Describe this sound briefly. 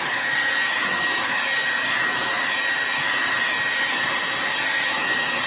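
Handheld hair dryer running continuously, a steady rush of air with a thin high whine from its motor, drying a baby goat's coat.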